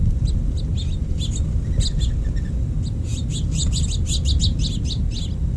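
Small birds chirping: scattered short, high chirps, then a quick run of them from about halfway through. A steady low rumble runs underneath.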